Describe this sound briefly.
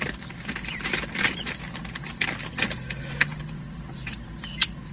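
Rotisserie chicken being pulled apart by hand and eaten: scattered clicks, crackles and rustles of food and its plastic container being handled, with chewing.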